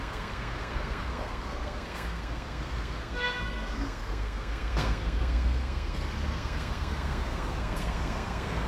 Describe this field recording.
“Posting postcards in a rainy day at the time of covid19” Soundwalk, Chapter LIX of Ascolto il tuo cuore, città. I listen to your heart, city. Tuesday April 28th 2020. Walking to outdoor market and posting postcard, San Salvario district, forty nine days after emergency disposition due to the epidemic of COVID19. Start at 11:23 a.m., end at h. 11:50 A.m. duration of recording 27’17”, The entire path is associated with a synchronized GPS track recorded in the (kml, gpx, kmz) files downloadable here: